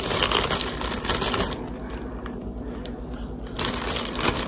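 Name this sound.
plastic bag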